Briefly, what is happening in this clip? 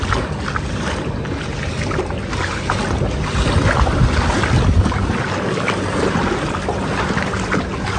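Footsteps wading through shallow floodwater on a paved street: irregular splashes and sloshing water, with some wind on the microphone.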